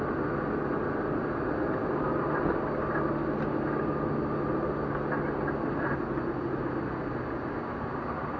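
Steady engine and road noise of a car driving, heard from inside its cabin; a low hum in it stops near the end.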